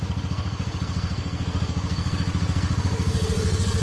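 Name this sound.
scooter engine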